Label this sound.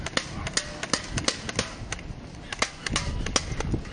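airsoft gun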